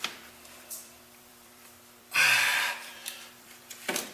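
A man's loud, breathy exhale of effort, under a second long, about halfway through, while he strains to seat a heavy turbocharger by hand. A few light clicks and a knock of metal parts being handled sound around it, over a steady low hum.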